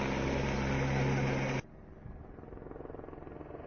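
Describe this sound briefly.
Airbus H125 (AS350 Ecureuil) single-engine helicopter, loud and steady while hovering close overhead.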